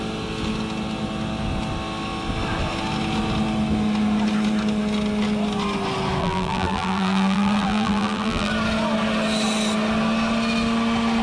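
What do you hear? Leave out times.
Engine of an off-road 4x4 held at high, steady revs as it climbs a muddy slope, with one brief dip in revs.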